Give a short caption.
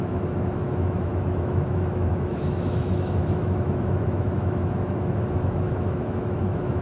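Steady in-flight drone inside a KC-135 Stratotanker: engine and airflow noise with a constant hum tone running through it.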